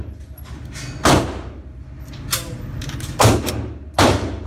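Gunshots at an indoor range, three loud reports with echoing tails: about a second in, and twice in quick succession near the end, with a fainter knock between them.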